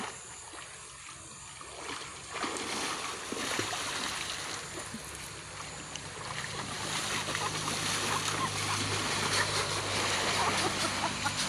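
Water splashing and sloshing as people wade and swim through a pond, with a sharp knock about three seconds in. About halfway through, a steady low motor hum comes in and grows louder.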